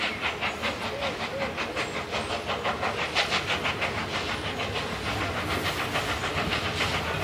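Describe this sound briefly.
LNER Peppercorn A1 Pacific steam locomotive 60163 Tornado, a three-cylinder engine, approaching and passing at slow speed.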